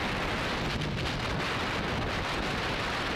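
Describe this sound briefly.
Loud, steady wind noise on the microphone of a camera riding on a motorcycle at road speed, mixed with the running of the Yamaha XT600E's single-cylinder engine.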